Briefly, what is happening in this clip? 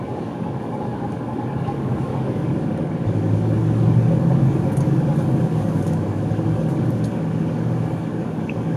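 Car engine idling, heard from inside the cabin: a steady low hum that swells and eases a little, with a few faint clicks.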